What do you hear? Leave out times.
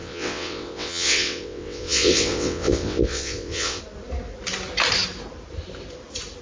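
Cheese being unwrapped and broken by hand into a pot of boiled potatoes: a series of short rustles and crinkles.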